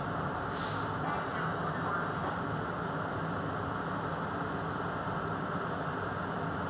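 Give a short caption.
Steady low noise of an R62A subway car heard from inside the car at its rear.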